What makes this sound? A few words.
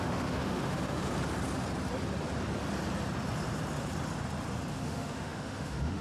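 go-kart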